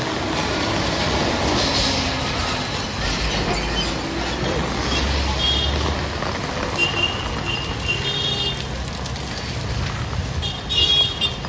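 Busy street traffic: motor scooters and motorcycles passing close by, with several short high-pitched horn beeps, the loudest cluster near the end.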